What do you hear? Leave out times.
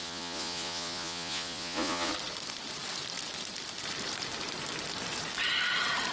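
Meat sizzling on a camping grill.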